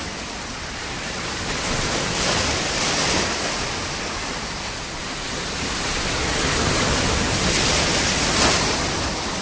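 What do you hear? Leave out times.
Sea waves washing.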